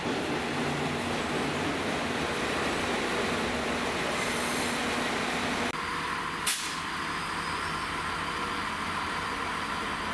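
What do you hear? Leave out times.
A long train of freight wagons loaded with steel rolling past close by, the wheels clattering on the rails.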